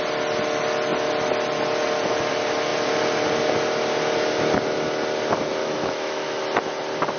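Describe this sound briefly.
Boat motor running steadily at speed.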